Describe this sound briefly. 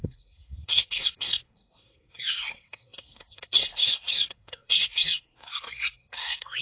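Rose-ringed parakeets calling.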